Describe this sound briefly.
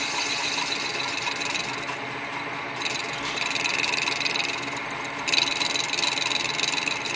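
Metal lathe running while a cutting tool machines the face of a Powerglide transmission's high gear clutch piston: a steady cutting and rubbing noise over the lathe's whine, taking material off the piston.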